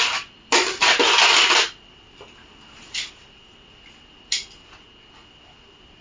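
Rustling and crackling handling noise as hair is worked and pinned into a bun: a short burst, then a longer one of about a second, followed by two light clicks.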